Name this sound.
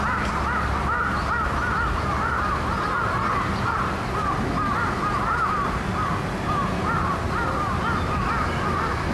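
animal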